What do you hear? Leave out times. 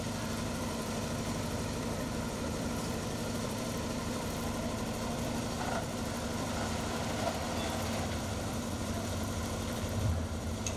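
Engine of a site concrete mixer running steadily, a low even hum, with a few brief clicks and knocks from the work at the mixer.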